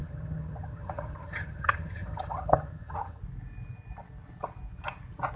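Screwdriver working the screws of a Yamaha Mio's carburetor: a sharp click at the start, then scattered light metallic clicks and scrapes as the screws are turned and the carburetor body is handled.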